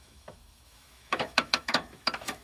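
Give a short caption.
A hooked door-hinge-pin puller is struck again and again on a truck door's upper hinge pin, drawing the pin out past the door spring.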